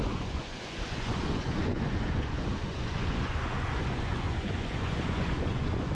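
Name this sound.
wind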